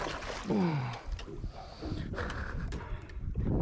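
Water splashing as a hooked Spanish mackerel thrashes at the surface beside the boat and is gaffed. Low knocks and thumps come near the end as the gaffed fish is hauled over the side.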